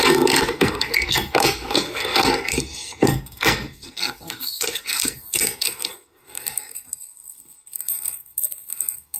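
Fingerboard clacking and tapping on a hard surface in quick, irregular clicks, dense for the first few seconds and then sparser, as the freshly tightened trucks are tried out.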